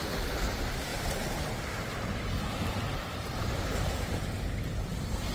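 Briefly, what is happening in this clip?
Wind buffeting the microphone as a steady low rumble, over the even wash of sea waves.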